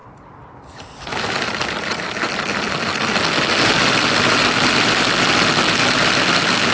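Paper model four-cylinder radial engine running on breath blown through a tube: a rush of air with a fast, fine clatter of paper parts. It starts about half a second in and gets louder about halfway through.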